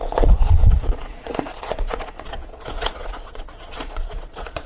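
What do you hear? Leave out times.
A Bowman's Best trading-card box and its packaging being torn open and crinkled by hand, an irregular run of ripping and crinkling.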